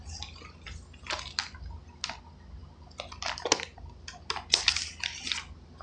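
Irregular rustling and crackling from bedding and fabric being handled close to a phone's microphone, in short uneven bursts that grow denser in the second half.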